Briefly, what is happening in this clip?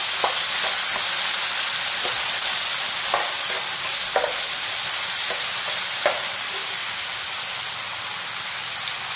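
Pork and garlic sizzling in oil in a nonstick frying pan, with a metal slotted spatula clicking and scraping against the pan as it stirs.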